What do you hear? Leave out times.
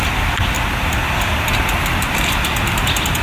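Steady outdoor background rumble and hiss.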